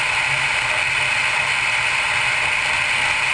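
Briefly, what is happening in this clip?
Mercedes-Benz C250 Coupe driving on a paved road.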